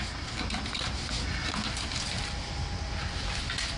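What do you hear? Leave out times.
Inside the cab of a DAF XF truck: a steady low diesel and road rumble with a faint steady tone, and frequent small clicks and rattles.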